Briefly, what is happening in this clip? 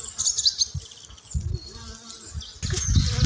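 Bees buzzing around flowering blossoms.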